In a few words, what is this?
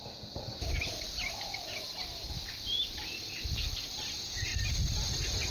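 birds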